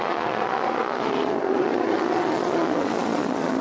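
A pack of winged sprint cars' V8 engines running hard at speed, their pitch dipping a little in the second half.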